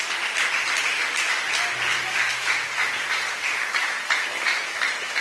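A congregation applauding: dense, steady clapping from many people, thinning out near the end.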